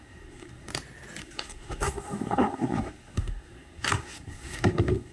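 Cardboard box flaps being pulled open and handled: scraping and rubbing of cardboard with several sharp taps and thumps, the loudest a little after four seconds in and again near five.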